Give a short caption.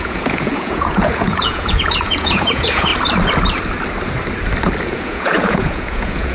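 Water and hull noise of a drifting raft on a river, with scattered light knocks.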